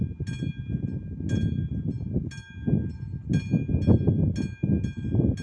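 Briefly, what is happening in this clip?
Classic mechanical warning bell of an AŽD 71 level crossing ringing in rapid, evenly spaced strokes, over a low gusty rumble.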